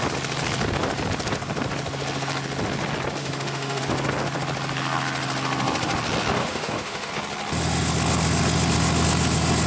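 Robinson R44 helicopter hovering low and setting down on its skids, main rotor and engine running with a steady beat. About eight seconds in the sound gets louder and fuller.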